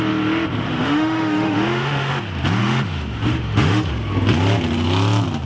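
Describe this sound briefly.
Mega truck engine driven hard.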